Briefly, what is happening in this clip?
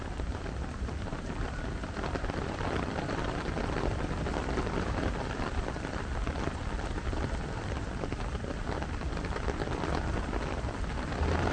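Heavy rain falling steadily on wet pavement, an even, unbroken hiss of rain.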